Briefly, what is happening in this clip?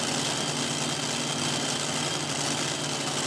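Light modified pulling tractor with several supercharged piston engines idling steadily.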